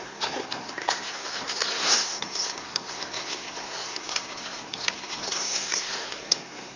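Pet rats' claws scratching and clicking on a wire-mesh cage as they climb about: a patter of small quick clicks, with louder rustling about two seconds in and again around five and a half seconds in.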